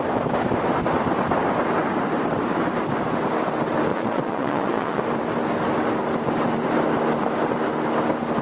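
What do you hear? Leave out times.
Outboard boat motors running at speed, with water rushing past the hull and wind on the microphone, heard from a moving boat.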